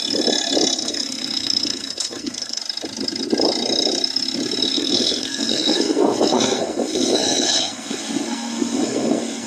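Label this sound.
forklift engine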